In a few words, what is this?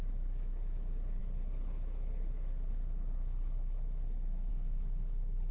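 truck engine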